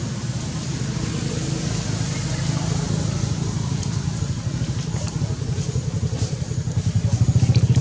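Engine running steadily with a low, rapid throb, growing louder near the end, typical of a motorcycle passing close by.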